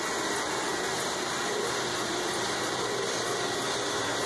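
Large metal lathe running a roughing pass on a 2.5-inch steel shaft: a steady mechanical hum and whir with a few faint steady tones.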